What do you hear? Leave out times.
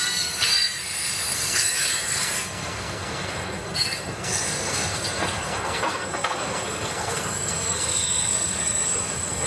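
Freight train cars rolling past with a steady low rumble and clanking, over which the steel wheels squeal against the rail.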